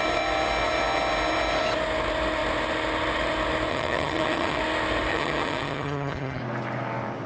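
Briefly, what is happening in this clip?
Racing jet boat's engine running hard at a steady high speed, heard on board with the rush of water, changing in tone at a couple of cuts between camera positions.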